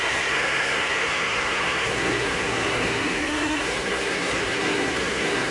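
Chevrolet 400 cubic inch small-block V8 in a drag car, running very loud, heard from inside the car as a dense, harsh noise with a few steady tones coming in about two seconds in.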